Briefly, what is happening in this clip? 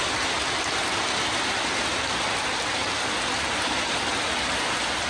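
Steady rain falling, an even hiss.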